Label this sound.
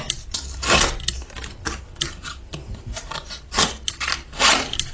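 knife cutting paper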